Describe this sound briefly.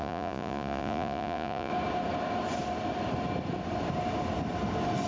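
Freightliner Class 66 diesel locomotive approaching and passing at the head of a long container freight train.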